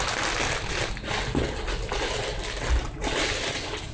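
Rustling and crinkling of a small plastic bag of holographic glitter being handled, with a short lull near the end.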